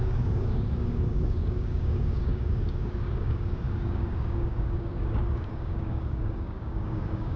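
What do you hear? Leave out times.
Steady vehicle noise: a continuous low rumble with a steady hum, unchanging throughout.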